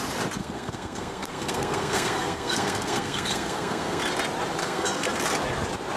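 Safari truck driving along a rough track: a steady rumble of engine and tyres, with scattered rattles and knocks from the vehicle's body.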